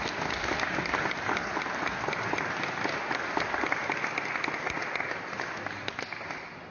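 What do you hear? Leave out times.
Concert audience applauding.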